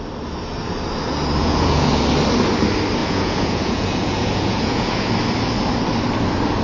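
Road traffic passing close by: tyre and engine noise that swells over the first two seconds and then holds steady.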